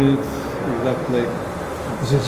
Brewery Moucha, sounds of brewing craft beer, Údolní, Praha-Praha, Czechia - Adding precisely 2 minutes of hot water
On my visit to the Moucha Brewery I was very kindly given a small tour by Jan the head brewer there. Brewing was his life. He was previously employed by the old brewery when the full scale industry operated in Braník years ago. Today’s craft brewery is smaller in scale and a relatively quiet process. He allowed me to record a couple of the events which made sound. This one is adding hot water to the vats where the grain is fermenting. It must last for precisely two minutes.
Praha, Česko, 7 April, 10:47